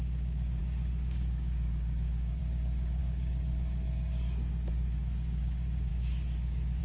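Small home ozone generator running with a steady low hum from its fan and generator; it is blowing only gently.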